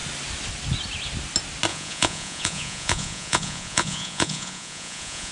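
Hammer driving fence staples into a wooden fence post to hold the line wires of woven fencing: a run of sharp metal-on-metal strikes, about two a second, stopping about halfway through.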